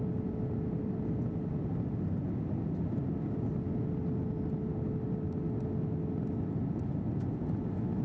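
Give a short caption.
Steady cabin noise inside an Airbus A321 with its CFM56 engines running: an even rushing drone with a constant hum in it.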